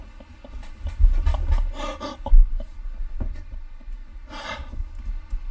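A person's faint breathy huffs and gasps, with a few low thumps of body movement and a sharp click near the end.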